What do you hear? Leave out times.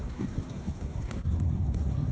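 Western red oak logs burning in an open grill firebox, crackling and popping now and then over a steady low rumble.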